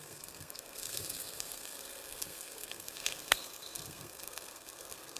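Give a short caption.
Lamb searing in hot oil in a skillet, a faint steady sizzle.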